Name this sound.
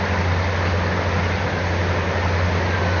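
floodwater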